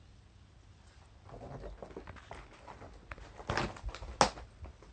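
Footsteps on a floor strewn with broken plaster, brick and loose boards: a string of scrapes and knocks starting about one and a half seconds in, with two sharp knocks around four seconds in, the second the loudest.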